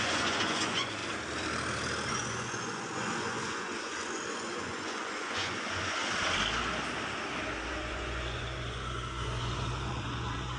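A heavy tanker truck passing close by on the road. A deep engine rumble comes in about halfway through over a steady wash of tyre and road noise, and a faint rising whine is heard earlier on.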